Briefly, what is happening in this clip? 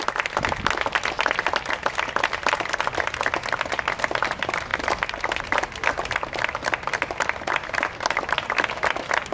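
Audience applauding, a long, steady round of clapping from many hands.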